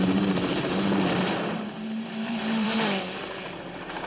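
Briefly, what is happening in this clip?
Film soundtrack of a Lotus Esprit sports car's engine revving hard, its pitch climbing and falling with the gears, under heavy road noise. A helicopter is mixed in at times.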